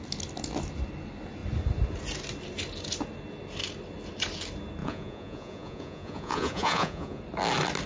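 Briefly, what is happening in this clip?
Fresh vegetables being pressed by hand into a clear plastic jar: irregular crinkling and crunching of the plastic jar wall and the packed vegetables.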